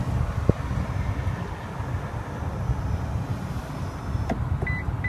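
Electric motor of a 2015 Lexus NX 300h's power-folding rear seat running steadily as the seat back folds down. There is a click about half a second in and another near the end, followed by two short high beeps.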